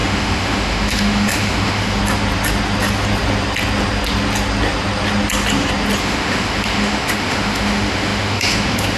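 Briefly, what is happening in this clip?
A person chewing papaya salad close to the microphone.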